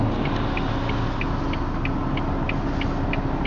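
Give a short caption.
Car engine running, heard from inside the cabin, with the even ticking of the car's flasher relay over it. A thin high-pitched whine comes and goes.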